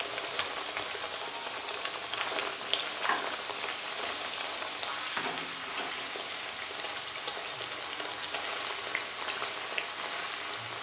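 Khaja pastry deep-frying in hot oil in an aluminium kadhai: a steady sizzle with small crackles and pops, while a slotted spatula turns it in the oil.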